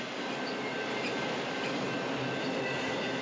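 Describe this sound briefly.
Freight train of autorack cars rolling past at speed: a steady, loud noise of steel wheels on rail, with a faint steady high ringing tone running through it and occasional clicks.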